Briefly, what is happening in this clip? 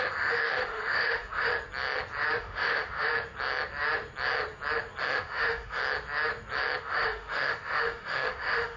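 Dense chorus of tropical frogs calling together.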